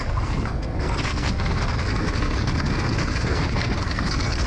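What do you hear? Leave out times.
Mountain bike descending a rocky, loose-stone trail: tyres crunching and crackling over gravel and rock, with many small clicks and rattles from the bike, under a steady rush of wind on the camera microphone.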